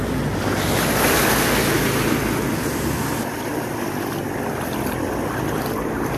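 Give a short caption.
A motor vehicle's engine running as it moves through floodwater.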